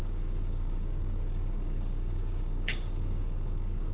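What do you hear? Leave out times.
Tatra Phoenix 6x6 truck's diesel engine running as it drives slowly across the field, a steady low drone heard from inside the cab.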